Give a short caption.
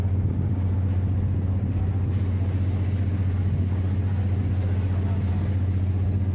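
Boat engine running steadily, a low, even drone.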